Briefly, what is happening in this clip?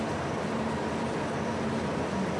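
Sumer roller cotton gin running while ginning seed cotton: a steady, loud, dense mechanical clatter with a thin steady whine through it.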